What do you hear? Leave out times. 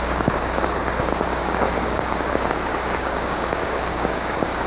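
Steady hiss dotted with frequent crackles and pops.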